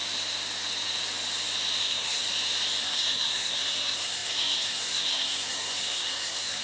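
A steady chorus of insects trilling, with a faint shimmering pulse, over an even hiss and a low hum.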